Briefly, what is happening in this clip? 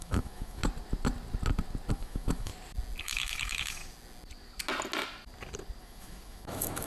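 Small sharp clicks and taps from handling a Rolex Datejust's automatic movement.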